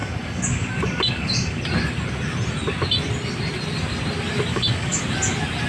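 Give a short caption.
Birds chirping faintly.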